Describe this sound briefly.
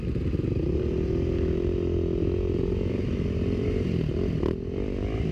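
Off-road trail motorcycle engine running, its revs rising and falling over and over with the throttle, with some clattering knocks from the bike over rough ground.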